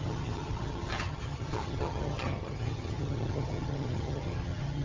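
Scrap wire stripping machine running with a steady motor hum as a green insulated cable is pulled through its rollers and blades. There are a few brief, sharper noises about one and two seconds in.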